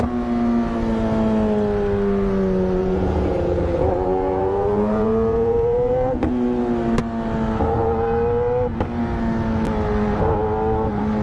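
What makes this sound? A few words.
motorcycle engine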